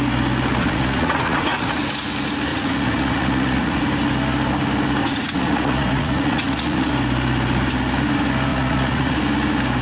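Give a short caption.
Kubota U-45 mini excavator's diesel engine running steadily while the arm digs into brush and roots.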